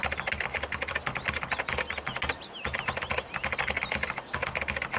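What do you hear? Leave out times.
Small songbirds chirping and trilling.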